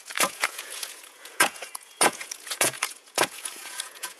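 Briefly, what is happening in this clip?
Hatchet carving a point onto a wooden stake.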